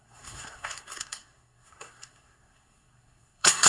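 Two quick airsoft rifle shots, about a fifth of a second apart, fired near the end at close range.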